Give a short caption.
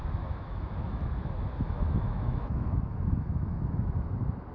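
Strong gusty wind buffeting the microphone with a low, fluttering rumble, over the distant roar of jet airliner engines.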